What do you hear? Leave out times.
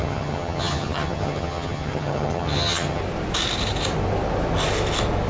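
Carving knife slicing shavings from a birch block: a string of short, crisp cuts at an uneven pace, over a steady low hum.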